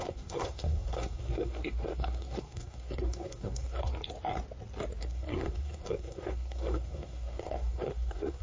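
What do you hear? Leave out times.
A person biting and chewing wet chalk coated in chalk paste, heard as a dense, irregular run of short clicks.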